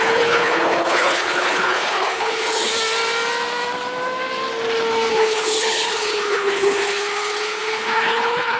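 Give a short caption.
Several open-wheel single-seater race cars lapping at full race pace, their engines overlapping as they rise and fall in pitch through gear changes, braking and acceleration, with cars passing one after another.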